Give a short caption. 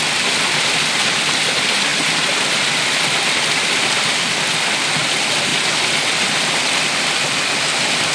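Small waterfall pouring and splashing down a layered rock face: a steady, loud rush of falling water.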